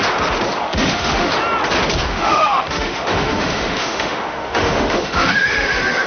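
Horses whinnying repeatedly, with a long whinny about two thirds of the way through, over galloping hooves and gunshots from rifles and revolvers.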